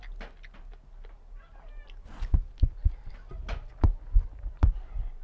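Close-miked eating sounds: wet chewing and lip-smacking, with fingers mixing rice on a steel plate. The sharp smacking clicks come thick and loud from about halfway through.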